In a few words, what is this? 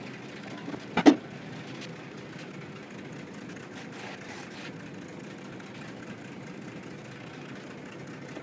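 background hum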